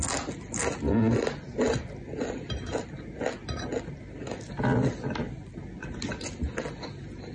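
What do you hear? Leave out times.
Close-up chewing and crunching of fried anchovies and fried rice, with many small crackles and clicks as the food is picked from the plate by hand.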